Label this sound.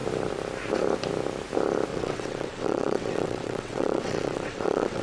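cat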